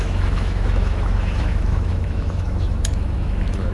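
Wind buffeting the microphone as a steady low rumble and rush, with one sharp click about three seconds in.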